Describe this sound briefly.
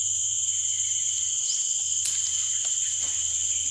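Forest insects keeping up a steady, high-pitched chorus at several pitches.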